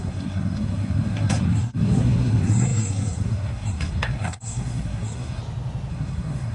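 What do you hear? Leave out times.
Scattered clicks and scrapes of a metal spoon against a small open food tin, with the crinkle of foil biscuit wrappers, as pâté is scooped and spread on a biscuit. Under it runs a steady low rumble.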